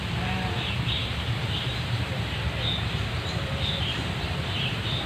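Small birds giving scattered short, high chirps over a steady low background rumble of outdoor ambience.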